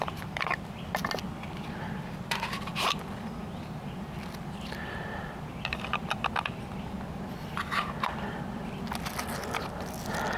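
Victorinox Venture Pro knife and its hard plastic sheath and carrying system being handled: scattered sharp clicks and light knocks as the knife is drawn and the sheath is fitted into the carrier, with one sharpest click about two-thirds through.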